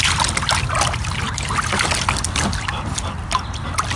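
A puppy's paws splashing in the shallow water of a plastic kiddie pool: many small, irregular splashes and drips.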